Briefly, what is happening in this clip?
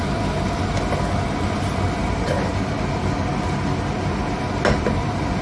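Steady low hum and rush of a kitchen exhaust fan over a gas stove.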